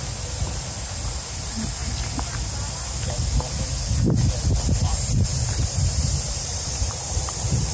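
Steady high-pitched hiss of outdoor ambience, with a few soft low thumps about three and a half to five seconds in.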